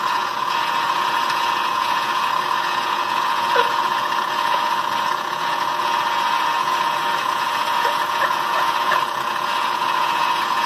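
Klutch benchtop milling machine running steadily with an even whine, its 4-flute end mill skimming molded details off a plastic model locomotive shell, with a few faint ticks.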